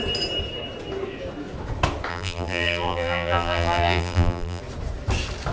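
A ring bell strikes once and rings for about a second, signalling the start of the Muay Thai round. Voices from the crowd follow, with a few sharp knocks.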